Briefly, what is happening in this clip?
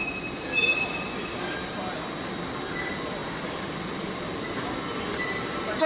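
A train approaches and runs past close along the platform.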